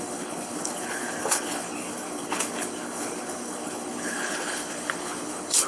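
A low steady hum with a few faint ticks, then one sharp click near the end.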